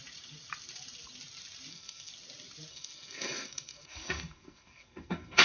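Butter and sausages sizzling in hot frying pans; about three seconds in, a cracked egg drops into the buttered pan and the sizzle swells briefly. A few sharp knocks follow near the end, the loudest just before it ends.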